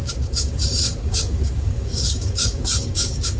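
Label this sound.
razor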